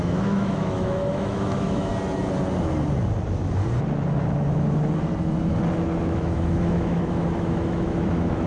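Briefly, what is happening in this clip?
Jet jon boat's outboard jet motor running under way at a steady pitch.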